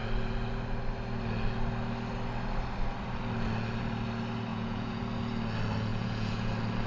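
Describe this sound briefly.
Case IH 2294 tractor's six-cylinder diesel engine running under load while it pulls a baler uphill, a steady drone heard from across the field with its pitch wavering slightly.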